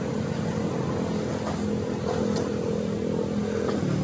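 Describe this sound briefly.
A motor vehicle's engine running steadily.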